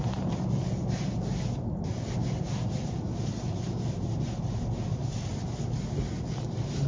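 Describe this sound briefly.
Gloved hands rubbing and smearing wet acrylic paint along the edge and sides of a stretched canvas: a steady rub.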